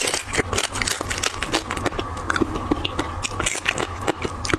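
Close-miked eating of sauce-coated crab: biting and chewing into the crab legs and shell, with many quick, irregular cracks and crunches.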